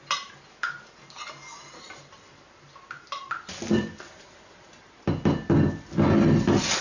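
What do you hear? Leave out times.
A metal spoon clinking a few times against a stainless steel pan while stirring melted butter and tahini.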